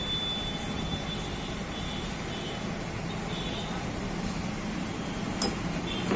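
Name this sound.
spanner tapping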